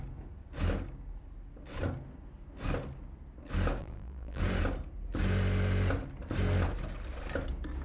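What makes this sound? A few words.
sewing machine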